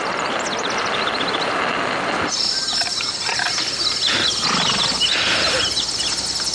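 Outdoor ambience: a steady rush like flowing river water, which changes suddenly about two seconds in to insects chirring in a steady high trill, with a few short scraping and rustling sounds over it.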